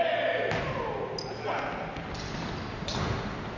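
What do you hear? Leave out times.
A basketball bouncing on a gym floor during play, amid players' indistinct shouts and calls, all echoing in a large gymnasium.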